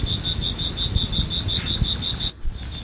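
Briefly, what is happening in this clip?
Night insects calling. Short high chirps give way to fast pulsing trills.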